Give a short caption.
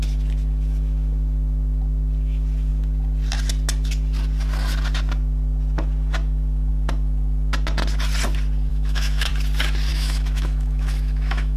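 Cardboard CD digipak and paper lyric booklet being handled: scattered rustles and scrapes.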